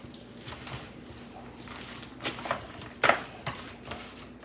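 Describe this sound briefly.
Gloved hand tossing sauce-coated brisket cubes in a disposable aluminium foil pan: soft wet squishing, with occasional sharp crackles from the foil pan.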